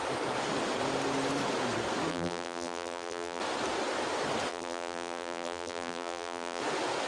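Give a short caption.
Shallow river rushing over a stony bed: a steady, even rush of water.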